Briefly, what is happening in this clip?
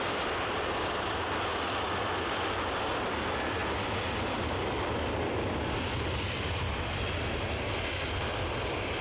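Boeing 737-800's twin CFM56-7B turbofan engines at takeoff thrust during the takeoff roll, loud and steady.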